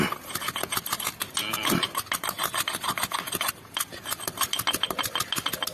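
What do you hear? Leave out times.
A metal spoon pounding a wet fruit-and-spice mix in a small pot.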